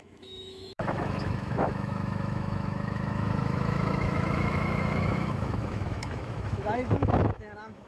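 A moving road vehicle's engine hums steadily under wind rushing over the microphone while riding along a road, starting suddenly about half a second in. A voice briefly speaks over it near the end.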